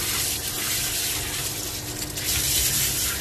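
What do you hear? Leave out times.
Water spraying steadily from a pump-fed shower nozzle onto a dog's wet coat in a grooming tub, with a steady hum from the pump underneath.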